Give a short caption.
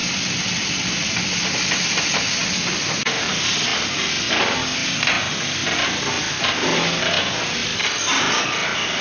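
Beef stir-frying in a pan over a high gas flame with the fire flaring: a loud, steady hiss and sizzle.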